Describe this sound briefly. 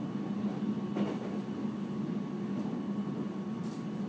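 Steady running noise heard from inside a moving Taiwan Railways passenger train: a constant low hum with a faint high steady tone above it, and scattered single clicks from the wheels.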